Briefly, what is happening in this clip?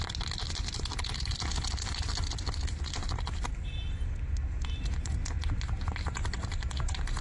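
A thin steel rod scraping and jabbing in the grease hole of a Tata Hitachi 210 excavator bucket pin, clearing the packed grease that has blocked it: two runs of rapid scratchy clicks with a short pause between them.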